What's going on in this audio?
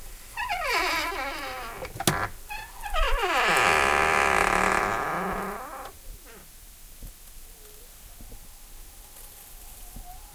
door open close
slightly squeaky door being opened and closed
click, close, closing, clunk, creak, door, doors, handle, open, opening, shut, slam, soft, squeaky, wood, wooden